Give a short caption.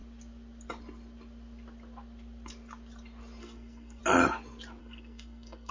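Eating sounds from a bowl of seonji gukbap: chewing, with scattered small clicks of a metal spoon against a stainless steel bowl and a few longer, louder mouthfuls.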